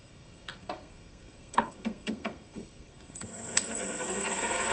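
A few light clicks and knocks, then about three and a half seconds in a VFD-driven metal lathe starts up. Its motor rises in pitch as it spins up and then runs steadily, with a high, steady whine over it.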